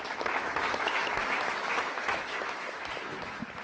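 Audience applauding at the end of a talk, the clapping fading away near the end.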